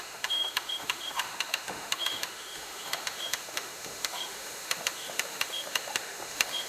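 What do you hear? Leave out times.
Rapid thumb presses on a mobile phone's keypad.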